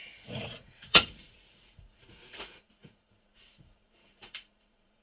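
A sharp metal clunk about a second in, then a few fainter knocks and clicks as metal parts are handled at a stopped lathe's chuck.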